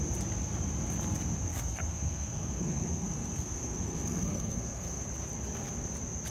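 Insects trilling in one steady, high-pitched tone, the woodland insect chorus of late summer, under low rumbling footsteps and handling noise through dry leaf litter, with a few light clicks of twigs or leaves.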